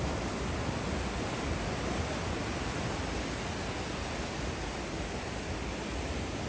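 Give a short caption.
Ocean surf breaking on a sandy beach: a steady rushing noise without separate crashes standing out.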